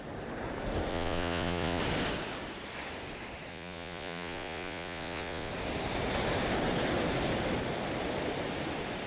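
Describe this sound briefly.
Ocean surf washing onto a sandy beach, rising and falling in long swells as waves break.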